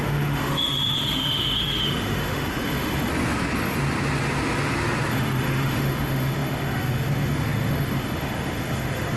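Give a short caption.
Steady city road traffic from the multi-lane road below, a continuous low rumble of cars.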